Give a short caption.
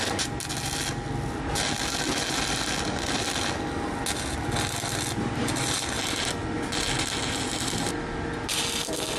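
Arc welding on steel angle iron.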